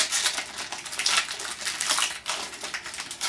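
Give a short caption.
Crinkling of a foil trading-card pack wrapper as a pack of hockey cards is opened, with the cards rustling in hand. It comes in crackly spells with short lulls between them.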